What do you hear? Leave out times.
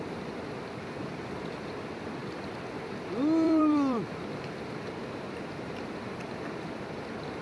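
Steady rush of a fast-flowing, rocky mountain river.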